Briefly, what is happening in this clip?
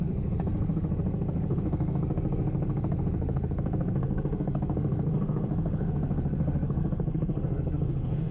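Robinson R66 turbine helicopter in flight.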